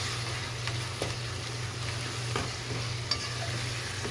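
Chicken mince with tomatoes frying and sizzling in a non-stick pot while a plastic spatula stirs it, scraping against the pan a few times. A steady low hum runs underneath.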